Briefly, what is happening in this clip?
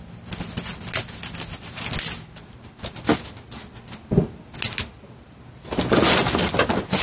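Dry kindling twigs being cut to length.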